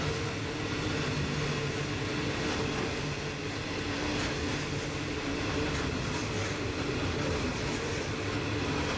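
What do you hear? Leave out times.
Loaded coal hopper wagons of a long narrow-gauge freight train rolling past at steady speed: a continuous rumble of wheels on rails with a steady hum and occasional clicks and knocks from the wheels.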